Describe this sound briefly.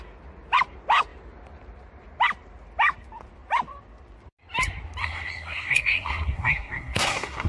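Young podenco hounds yapping in quick runs of short, high-pitched yelps: the cry of hounds working a scent in bramble.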